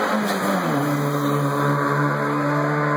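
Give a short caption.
A hill-climb car on a training run accelerating hard uphill past the verge.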